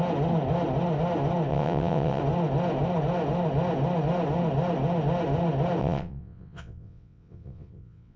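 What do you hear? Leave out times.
Hercules ZXB four-cylinder flathead engine on a military Hobart generator being cranked over without catching.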